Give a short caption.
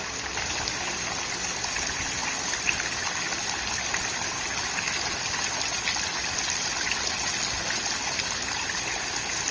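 Tiered fountain running steadily: water spilling from its upper basins and splashing into the pool below, an even, unbroken patter.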